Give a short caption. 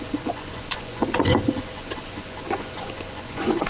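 A few short, sharp clicks and knocks from small objects being handled on a desk, over a steady background hiss.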